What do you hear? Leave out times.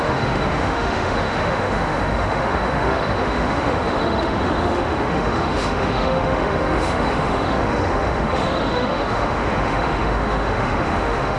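Steady city traffic noise on a busy avenue, cars and buses running past without a break, with a thin high tone coming and going over it.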